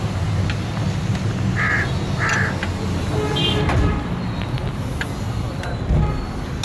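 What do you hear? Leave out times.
A bird calling repeatedly in short calls, mostly in pairs, over a steady low hum.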